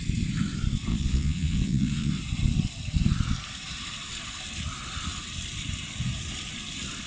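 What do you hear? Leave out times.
Artesian well water running from its spouts and splashing into the stone basin and into a plastic bottle being filled, with wind rumbling on the microphone.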